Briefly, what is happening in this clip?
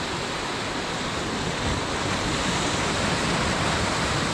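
Ocean surf washing in over shoreline boulders: a steady rushing wash that swells and eases as the waves come in.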